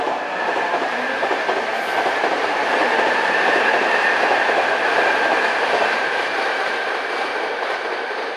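Nankai Koya Line electric train running past on the tracks, its wheels clattering over the rails with a steady high whine. The sound swells to a peak about halfway through, then fades.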